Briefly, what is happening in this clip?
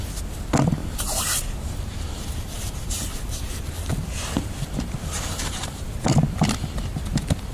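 Bread dough being patted and slapped between the hands and onto a floured wooden board.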